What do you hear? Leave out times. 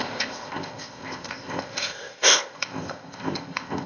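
Vertical milling machine spindle winding down after being switched off.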